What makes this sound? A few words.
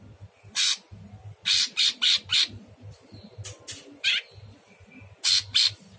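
leafbird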